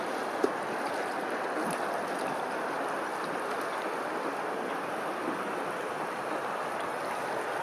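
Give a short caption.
Steady rush of water lapping on open water.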